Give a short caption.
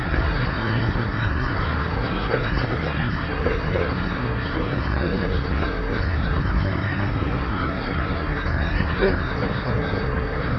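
Outdoor ambience: wind buffeting the microphone, with faint high bird chirps repeating at an even pace and distant voices.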